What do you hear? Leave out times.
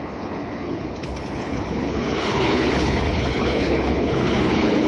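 Electric multiple-unit train passing close by.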